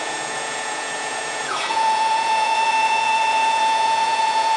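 Benchtop CNC milling machine running, its spindle turning a center drill as the head lowers toward an aluminium ring, with a steady mechanical whine. About two seconds in, the pitch glides down briefly, then a louder steady whine sets in.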